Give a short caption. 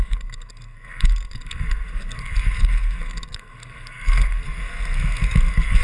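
Mountain bike ridden fast down a dirt trail: heavy wind rumble on the microphone over the hiss of tyres on loose dirt and a constant rattle of the bike.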